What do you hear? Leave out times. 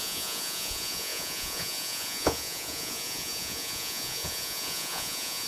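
Flex-shaft drain cleaning machine running steadily, spinning its shaft inside a clogged drain line, with a high whine over the motor noise.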